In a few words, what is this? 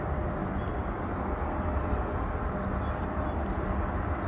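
jet engine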